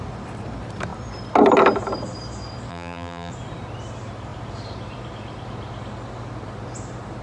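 A dog's toy dropped onto a wooden deck: a sudden loud clatter about one and a half seconds in that dies away within half a second. Faint bird chirps can be heard in the background.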